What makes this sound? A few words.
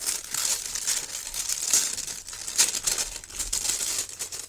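packaging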